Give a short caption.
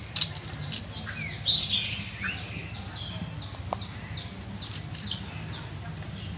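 Birds chirping: a quick run of short, high, falling chirps, with a few sharp clicks and a steady low hum underneath.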